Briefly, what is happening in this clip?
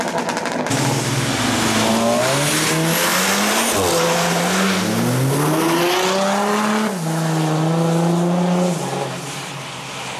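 A car engine revving hard, its pitch rising and falling again and again, with tyres spinning and squealing on the wet road as the car is driven in a burnout or donut.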